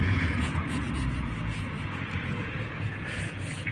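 A stick of charcoal scratching across sketchbook paper in uneven strokes.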